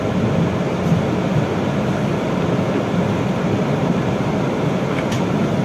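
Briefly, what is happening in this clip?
Steady rumble and hum inside a BKM 32100D trolleybus.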